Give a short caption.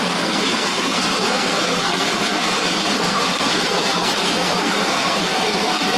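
Steady hiss of heavy rain, even and unbroken.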